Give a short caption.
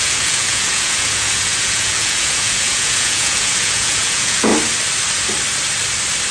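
Tomato purée and chopped onions sizzling in a nonstick frying pan, a steady hiss that slowly eases off.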